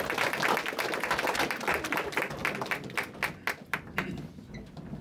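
Applause: dense clapping that thins out and dies away about four seconds in.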